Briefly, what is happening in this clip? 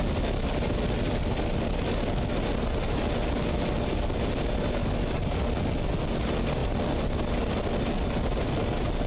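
Gas turbine engine of a Sanger catamaran race boat running under way: a loud, steady rush with a thin high whine throughout.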